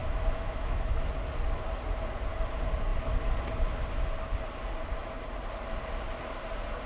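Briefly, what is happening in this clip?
Wind on the microphone and tyre noise from a bicycle riding along a paved road, with a steady whine throughout.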